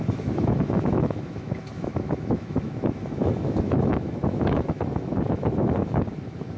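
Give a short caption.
Wind buffeting the microphone on the open deck of a moving boat, in uneven gusts that rise and fall throughout.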